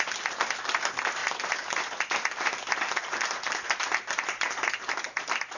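A small audience applauding, many hands clapping steadily.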